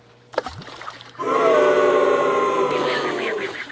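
A sharp click about half a second in, then a person's long, loud, drawn-out cry of excitement, held for over two seconds with its pitch slowly falling, as a skipped stone runs across the water.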